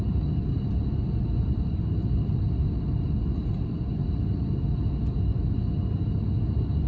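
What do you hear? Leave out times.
Freight train of container wagons rolling past, heard from inside a standing passenger train's carriage: a steady low rumble with a faint steady hum and a couple of sharp clicks.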